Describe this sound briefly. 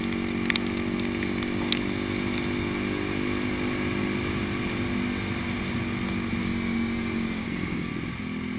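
Supermoto motorcycle engine idling steadily.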